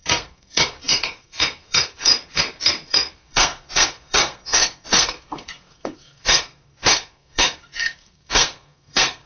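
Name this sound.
hammer on anvil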